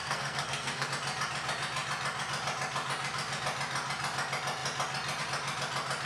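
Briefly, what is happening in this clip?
A 2002 Honda VTX1800S's big V-twin, fitted with aftermarket pipes, is started: two brief bursts.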